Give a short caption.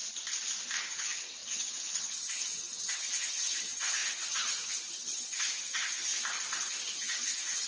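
Shower head running with a thin stream of water that splashes steadily onto a tiled shower floor.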